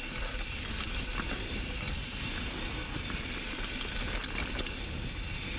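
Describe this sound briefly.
Cannondale hardtail mountain bike rolling fast along a dirt trail, heard from an onboard GoPro. Steady wind rumble on the microphone, with tyre noise over the ground and many small rattles and clicks throughout.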